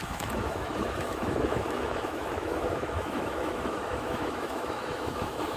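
Wind rushing and buffeting over the microphone while riding a bicycle, a little louder from about half a second in.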